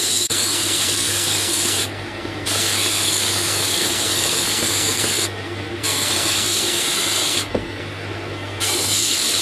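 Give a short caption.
Sandblast cabinet gun blasting rust off small pressed-steel toy truck parts.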